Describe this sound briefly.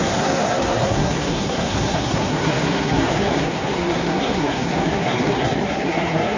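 Class 24 diesel locomotive D5054 running past with a train of goods wagons. Its engine is heard as it approaches.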